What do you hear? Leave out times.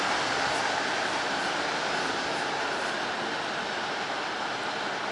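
Worn Thyssen inclined elevator running on its sloped track behind closed doors.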